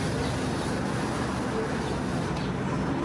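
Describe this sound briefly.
Steady street traffic noise, with a continuous low hum.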